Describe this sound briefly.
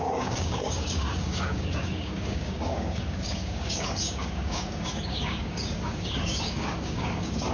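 A Saint Bernard and a smaller mixed-breed dog play-fighting, with scattered short whines and yips.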